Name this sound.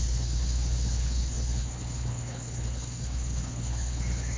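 background noise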